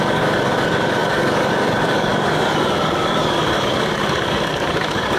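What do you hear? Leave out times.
Engine on a test stand, driving a B-25 aircraft generator and running steadily.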